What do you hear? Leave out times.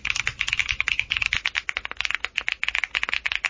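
Steady, fast typing on mechanical keyboards, one after another.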